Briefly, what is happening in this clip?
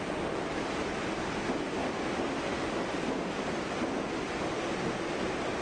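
New York City Subway 6 train running through Brooklyn Bridge/City Hall station without stopping: a steady, even rumble of the cars passing by at speed on the local track.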